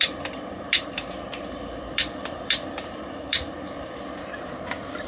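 Long-nosed utility lighter clicking its spark igniter, five sharp clicks with a few fainter ones over about three and a half seconds, while lighting a blue gas-cartridge camping stove.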